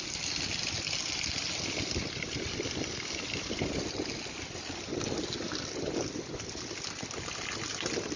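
Heavy rain falling steadily, a continuous hiss, with wind gusting against the microphone.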